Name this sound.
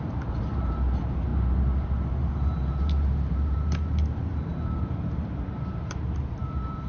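vehicle engine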